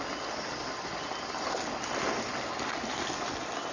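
Water gushing steadily out of a draining fish pond's outlet into a woven bamboo basket, with a few sharper splashes about two to three seconds in.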